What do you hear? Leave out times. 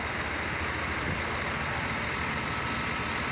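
Steady drone of a heavy engine running at idle, an even low hum with a faint constant whine above it.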